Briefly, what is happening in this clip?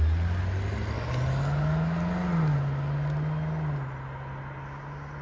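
BMW M5 F90's twin-turbo 4.4-litre V8 on its stock exhaust, accelerating away.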